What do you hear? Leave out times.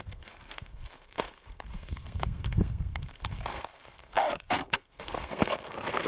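Duct tape being pulled off the roll in several long rips and pressed onto a cardboard box.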